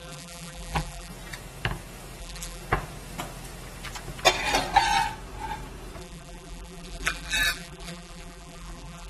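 Metal chopsticks stirring thin somyeon noodles in a small saucepan of water, with a few faint taps and then a quick cluster of clinks against the pot about halfway through. Near the end, a short scrape of a metal spatula on a frying pan as a pancake is slid onto a plate.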